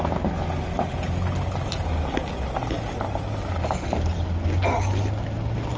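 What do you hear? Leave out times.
A vehicle's engine running at low revs, a steady low hum whose pitch shifts a little, with a few light clicks and knocks.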